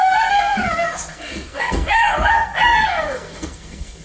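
A child's high-pitched wavering cries: a held squeal that ends about a second in, then two shorter cries that rise and fall.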